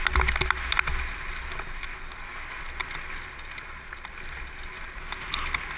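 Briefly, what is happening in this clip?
Downhill mountain bike running fast down a dirt trail, heard from the rider's helmet.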